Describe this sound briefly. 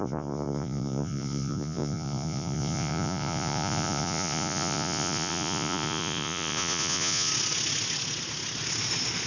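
Diesel-electric locomotive passing close at speed.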